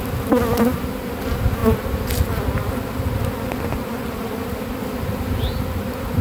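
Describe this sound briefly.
A swarm of Russian honey bees buzzing steadily.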